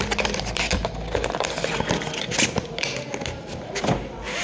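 Hands opening the small cardboard box of an Insta360 X4 battery: irregular clicks, taps and scrapes of card and packaging.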